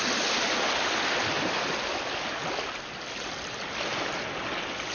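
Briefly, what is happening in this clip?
Ocean surf breaking on a shore.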